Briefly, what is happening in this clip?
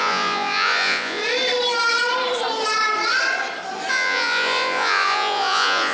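Small children's high-pitched voices speaking into microphones, almost without pause.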